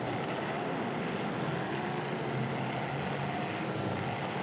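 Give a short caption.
Engines of several old-iron modified demolition derby cars running and revving at once, a loud continuous mix of wavering engine notes.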